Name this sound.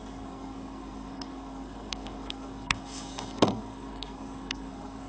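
loom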